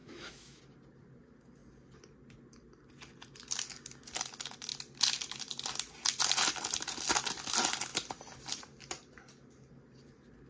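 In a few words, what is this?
card pack wrapper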